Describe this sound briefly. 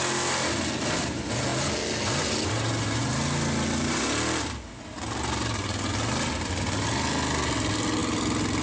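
Big-block V8 engine of a mega mud truck revving hard, its pitch rising and falling again and again as it is driven through deep mud.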